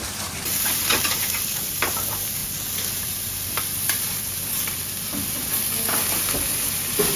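Sliced onion, eggplant and kabocha squash sizzling on a steel teppanyaki griddle, with metal spatulas scraping and clicking against the plate a few times. The spatula strokes are loudest near the end.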